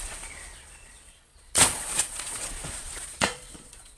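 Two sharp chops about a second and a half apart as the stalk of a banana bunch is cut through, with faint rustling at first.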